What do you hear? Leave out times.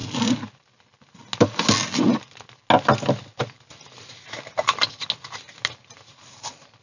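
Scattered knocks, clicks and clatter of things being handled.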